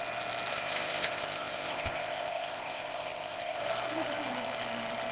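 Mazilli induction heater running: a steady buzzing hum with a constant tone through it and a hiss, broken by a few sharp clicks.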